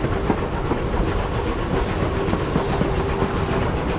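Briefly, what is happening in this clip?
Steam-hauled passenger train running at a measured pace behind Bulleid Battle of Britain class Pacific 34053, heard from the train.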